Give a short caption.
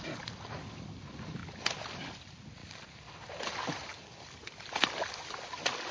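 Icy lake water sloshing and splashing around a man who has broken through the ice, with scattered short knocks.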